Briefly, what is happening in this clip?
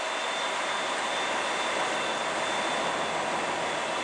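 Direct Rail Services Class 57 diesel locomotive's EMD 645 two-stroke V12 engine running loudly and steadily, with a high, steady turbocharger whine, as the locomotive-hauled train moves slowly through the platform.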